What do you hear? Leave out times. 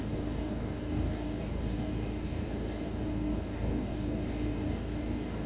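Steady low rumble with a faint hum and hiss inside a car.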